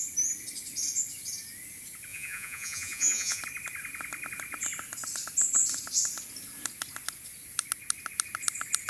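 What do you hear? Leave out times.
Birds calling: long, fast trills held at one pitch, with short higher chirps over them.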